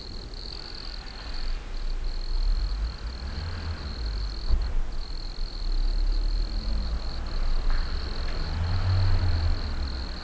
brandenbourg, graveyard, church bells
On the graveyard. The soundfield of the crickets on an early summer afternoon, a car passing by and then the hour bells of the church.
Brandenburg, Friedhof, Kirchenglocken
Auf dem Friedhof. Das Geräuschfeld der Grillen an einem frühen Sommernachmittag, ein Auto fährt vorbei und dann läutet die Stundenglocke der Kirche.
Brandenbourg, cimetière, cloches d'église
Dans le cimetière. Le bruit d’ambiance des grillons un après-midi du début de l’été, une voiture qui passe et enfin les cloches de l’église qui sonnent l’heure juste.
Project - Klangraum Our - topographic field recordings, sound objects and social ambiences
9 August 2011, 15:37